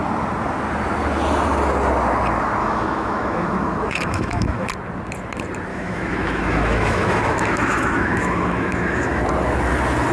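Road traffic: cars passing on the road beside a footpath, a steady rumble and hiss of tyres and engines. A few sharp knocks about four to five and a half seconds in.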